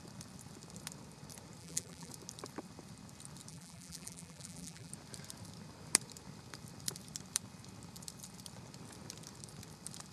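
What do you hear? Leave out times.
Wood campfire crackling: irregular small snaps and pops with a few sharper, louder pops, over a steady low background.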